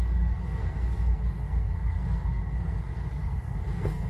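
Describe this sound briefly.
Steady low background rumble with a faint steady high whine above it.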